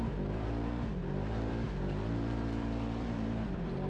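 Polaris RZR side-by-side's engine revving up and down under throttle while driving on a rough dirt track, heard from inside the open cab. The engine note drops about a second in and again near the end, then climbs back.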